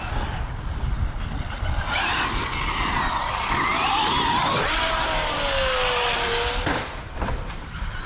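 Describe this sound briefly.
Traxxas Maxx Slash RC short course truck running on 6S, its brushless electric motor and drivetrain whining up and down in pitch as it accelerates and slows across the dirt track. Scattered clicks and knocks come from the tyres and chassis on the dirt.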